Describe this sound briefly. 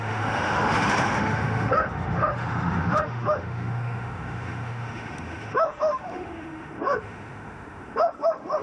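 Pit bull barking over and over in short clusters of two to four barks.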